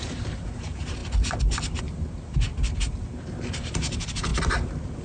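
A cloth rubbing over the sheet-metal plate of a Mac Plus 800K floppy drive in short, irregular scratchy strokes, wiping off old dried lithium grease.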